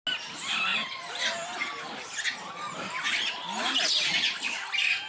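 A troop of rhesus macaques making many short high squeaks and chatters that rise and fall in pitch as they jostle for handfed chickpeas.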